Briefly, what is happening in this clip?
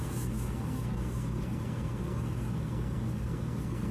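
A deck of tarot cards being shuffled by hand.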